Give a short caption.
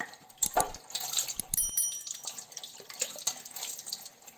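Tap water running steadily onto a soapy clear plastic fridge door shelf as it is rinsed by hand, with scattered knocks of the plastic being handled.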